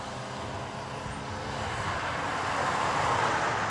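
1989 Dodge Dakota Shelby pickup's V8 driving by, a steady low engine rumble with tyre and road noise that grows louder to about three seconds in, then eases off.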